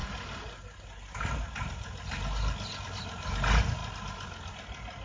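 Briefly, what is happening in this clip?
Massey Ferguson 240 tractor's three-cylinder diesel running as it pulls a heavily loaded fodder trolley through the soft field. A rough rumble runs underneath.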